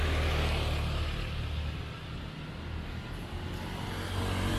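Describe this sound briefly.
Two road vehicles drive past one after the other, each a swell of engine hum and tyre noise that rises and fades.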